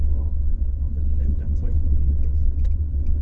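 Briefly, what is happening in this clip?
Car interior while driving slowly: steady low rumble of the engine and tyres on the road.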